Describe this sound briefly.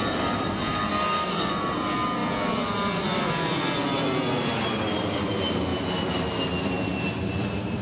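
Twin-engine jet airliner climbing out after takeoff and passing overhead: loud, steady jet engine noise with a high whine that falls in pitch as it goes over.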